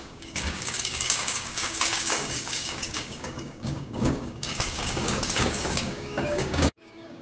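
A bunch of keys on a keyring jingling and clinking as they are handled at a doorknob lock, a dense run of metallic clinks that stops abruptly near the end.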